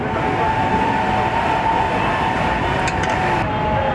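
Steady machine noise with a held tone, its hiss cutting off suddenly near the end.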